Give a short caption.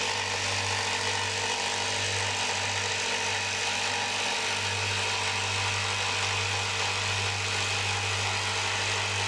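Electric jigsaw running steadily while cutting a curved sink opening through a laminated chipboard kitchen worktop, a continuous motor whine with the buzz of the blade in the board.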